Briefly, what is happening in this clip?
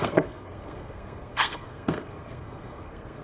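Metal sprocket carrier clicking and knocking against the wheel hub as it is pressed and worked into place by hand, not yet seating. A handful of short clicks.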